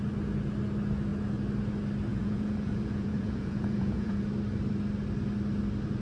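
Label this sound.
machine hum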